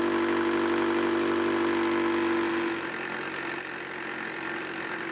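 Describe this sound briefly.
Metal lathe taking a heavy interrupted cut on a square block of hardened steel at a raised feed rate.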